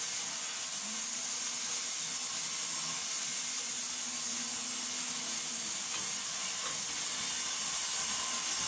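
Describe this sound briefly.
Food frying in hot oil in a pan, a steady sizzling hiss, with a few light clicks.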